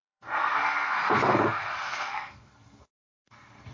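A burst of hiss-like noise on the video-call audio, lasting about two seconds, with a brief louder knock about a second in.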